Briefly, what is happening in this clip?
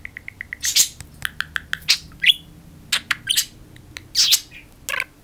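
Budgerigar chirping and chattering at its reflection in a mirror: a long run of short, sharp chirps and clicks.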